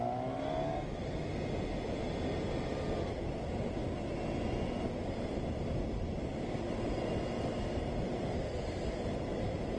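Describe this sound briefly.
Wind rushing over a helmet-mounted microphone at road speed, with a motorcycle engine running underneath.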